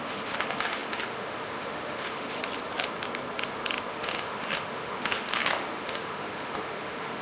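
Glossy magazine paper being handled and a page turned, a string of short rustles and crinkles, the loudest a little past the middle.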